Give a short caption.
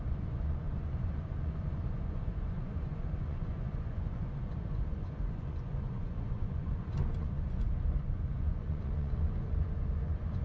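Scania R580 truck's V8 diesel engine running with a steady low drone.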